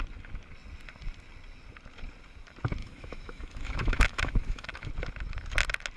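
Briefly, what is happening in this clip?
Mountain bike rolling down a dirt trail.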